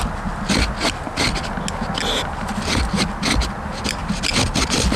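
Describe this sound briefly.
Knife work by hand: irregular scraping and rubbing with many short, sharp clicks.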